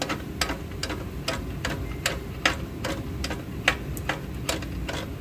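Drum-brake star-wheel adjuster on an Isuzu 4HG1 truck's front brake being turned notch by notch with a brake adjusting tool, giving sharp, evenly spaced clicks about two and a half times a second as the shoes are wound out toward the drum.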